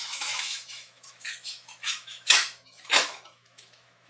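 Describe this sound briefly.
Topps Chrome trading-card packs being torn open and the cards handled: the foil wrappers crinkle in short bursts, and the stiff cards click and snap as they are flipped through and laid onto stacks. A steady low hum runs underneath.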